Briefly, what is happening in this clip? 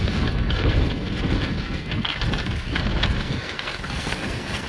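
Mountain bike rolling fast down a leaf-covered dirt trail: a steady rough rumble of the tyres on dirt and leaves, with many small rattles from the bike over the bumps and wind buffeting the microphone.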